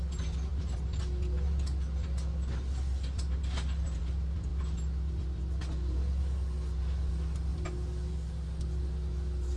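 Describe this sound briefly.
Kobelco amphibious excavator's diesel engine running steadily, heard from the cab, with scattered knocks and clanks as the bucket digs and dumps canal mud.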